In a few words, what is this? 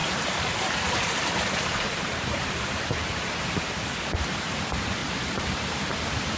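water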